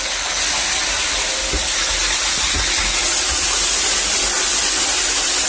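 Water from a submersible pump's outlet pipe pouring in a steady gush into a plastic water tank, splashing onto the water below. The cleaned pump is delivering water again.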